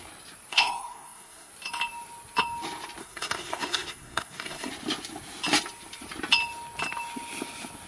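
Pieces of brick and stone being handled and knocking against metal (the steel post or a metal bucket), giving several irregular clinks that each ring briefly, over scraping and rustling as the hole around the post is packed.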